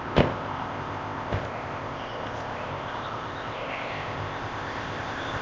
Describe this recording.
Recording of a bus engine stalled, birds flying and flapping, vehicles passing, car door opening, rollers on the sidewalk, distant group chatter, pedestrians walking, running child.